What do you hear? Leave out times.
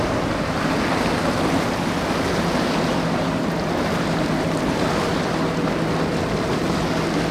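Surf washing against a rock jetty with wind buffeting the microphone, a steady rushing noise.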